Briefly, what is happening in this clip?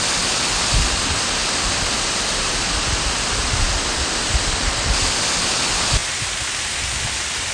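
Steady rushing water of a waterfall.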